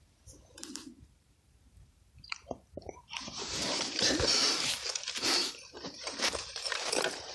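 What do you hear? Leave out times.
Gloved hand rummaging among rusty metal Mauser rifle oil cans in a rusted steel box.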